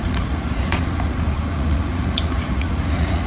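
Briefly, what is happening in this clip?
Scattered small clicks and taps of plastic and metal laptop parts being handled during keyboard removal, over a steady low hum.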